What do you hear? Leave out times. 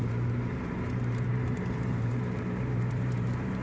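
Inside a moving Honda car on a wet freeway: steady engine hum and road noise, with rain.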